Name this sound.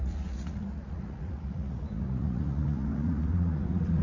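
vehicle engine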